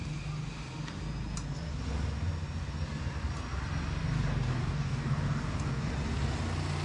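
A steady low engine rumble, with a few faint sharp clicks.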